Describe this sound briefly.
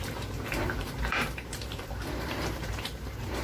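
A spatula stirring a simmering mung bean stew in a wok: soft, quiet stirring and bubbling.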